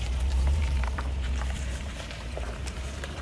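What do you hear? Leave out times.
Land Rover LR4 engine running at low revs as it crawls over rock, its level swelling and easing.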